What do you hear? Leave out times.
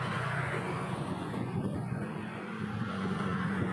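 Street traffic, mainly small motorbikes running past, over a steady noisy background.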